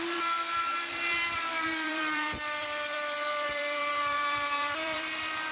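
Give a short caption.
About ten hammer taps on a wooden door frame, coming faster.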